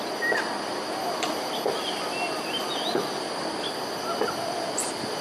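Steady, high-pitched insect drone, with scattered short chirps and a few sharp ticks over it.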